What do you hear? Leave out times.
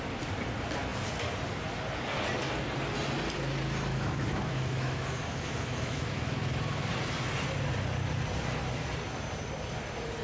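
Steady low rumble of engines in passing road traffic, with scattered sharp clinks and knocks of metal kitchen utensils.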